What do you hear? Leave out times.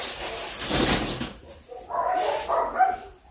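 A dog barking in four short bouts, with a couple of sharp knocks in between.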